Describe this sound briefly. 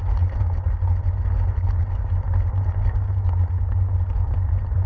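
Steady low rumble of wind buffeting and road vibration picked up by a handlebar-mounted GoPro as a bicycle rolls over brick pavers.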